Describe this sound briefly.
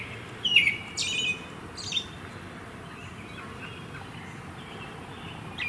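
American robin singing: short phrases delivered in clusters separated by pauses.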